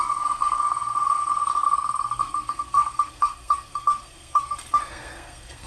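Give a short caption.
Wheel of Names online spinner's tick sound.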